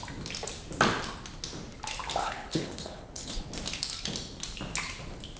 Drips of water falling on the floor and on plastic covers in a cave (mushroom bed) with Zoom H6